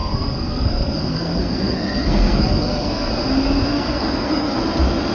Sound effects > Vehicles
A tram leaving in Tampere, Finland. Recorded with OnePlus Nord 4.
tram, transportation, vehicle